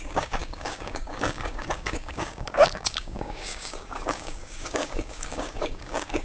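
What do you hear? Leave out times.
A person biting into and chewing large pan-fried dumplings with crisp browned bottoms: a steady run of crunching bites and wet chewing clicks.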